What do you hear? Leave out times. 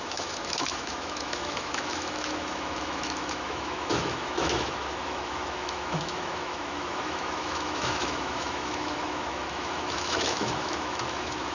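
Tigercat 234B knuckleboom loader running steadily under hydraulic load while its grapple handles logs.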